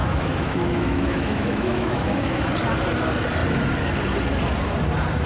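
Steady low rumble of road traffic passing, with scattered voices of people talking.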